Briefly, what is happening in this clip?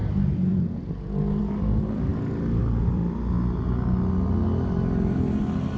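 Motor vehicle engine running.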